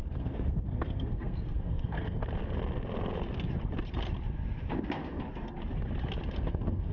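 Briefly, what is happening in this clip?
Wind buffeting a chest-mounted action camera's microphone at speed on a downhill mountain bike, over a steady roar of tyres on the riding surface, broken by frequent sharp knocks and rattles from the bike hitting bumps.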